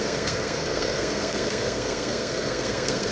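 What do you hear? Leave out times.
Water heating in a covered stainless-steel pot on an electric hob: a steady hiss with scattered faint ticks and crackles.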